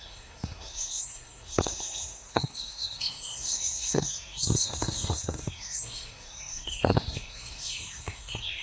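Woodland birds chirping continuously in many short high notes, with scattered sharp snaps and crackles of footsteps on the dry twigs and leaves of the forest floor, several close together about halfway through.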